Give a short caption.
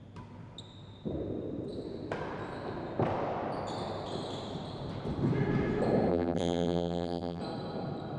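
A real tennis rally: the solid ball knocked by racquets and bouncing off the court's floor and walls, a string of sharp irregular knocks that ring on in the large hall.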